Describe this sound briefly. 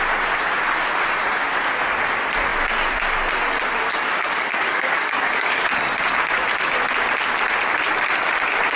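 Concert audience applauding: a steady, dense clatter of many hands clapping, with a few sharper, louder claps standing out from nearby.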